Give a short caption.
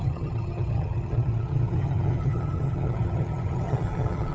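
Tata TH76 backhoe loader's diesel engine idling steadily at low revs.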